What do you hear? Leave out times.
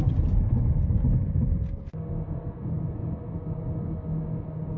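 Volkswagen Tiguan's 1.5 TSI four-cylinder engine running while the car is driven, with road rumble.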